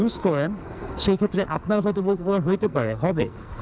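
A man talking continuously, with road and traffic noise from riding a motorcycle in city traffic underneath.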